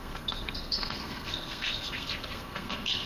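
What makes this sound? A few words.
tennis rally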